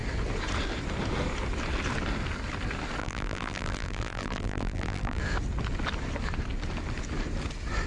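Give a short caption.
Mountain bike descending a dry dirt and stone trail: wind buffeting the microphone over the tyres' rolling noise, with frequent small clicks and clatters from the bike and stones.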